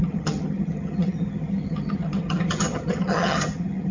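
Light metallic clicks and taps as screws are handled and taken out of the exhaust port plate on the laser cutter's sheet-metal back panel, over a steady low hum. A short scraping rustle comes a little over three seconds in.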